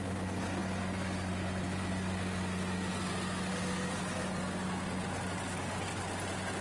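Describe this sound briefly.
Kubota DC-70 combine harvester running steadily while cutting rice: its diesel engine gives an unbroken low hum under a constant mechanical noise from the working machine.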